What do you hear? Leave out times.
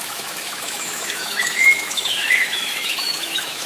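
Water trickling steadily over stones.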